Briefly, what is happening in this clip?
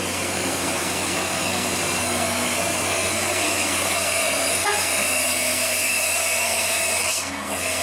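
Heavy cargo truck's diesel engine labouring in low gear up a steep hairpin climb.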